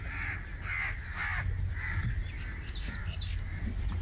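Crows cawing: several harsh caws in quick succession over the first two seconds, then fainter, scattered bird chirps.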